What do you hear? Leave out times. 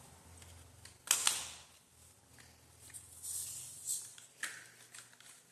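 A dozen or so sharp, irregularly spaced plastic clicks and knocks as the body parts of a homemade RC toy tractor are handled and pressed back into place, with soft rustling between them.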